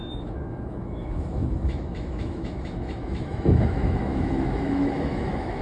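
Electric commuter train heard from inside the car, running with a steady low rumble and a run of faint clicks as it slows for a stop. A loud thump comes just before three and a half seconds in, followed by a brief low tone.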